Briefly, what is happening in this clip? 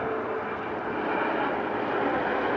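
American Eagle Bombardier CRJ-700's twin rear-mounted turbofan engines at approach power as the jet passes low overhead, the jet noise growing louder through the pass, with a steady engine whine running through it.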